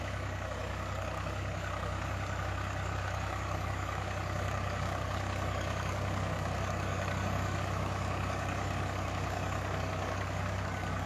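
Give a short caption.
Tractor engine idling steadily, a recorded engine sound laid over a toy tractor pulling trailers; its upper tone shifts abruptly at a few edit points.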